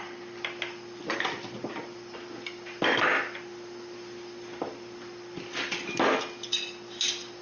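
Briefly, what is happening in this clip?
Irregular knocks and clinks of hand tools and small parts being moved about on a workbench and against a plastic chainsaw housing, with a steady hum underneath.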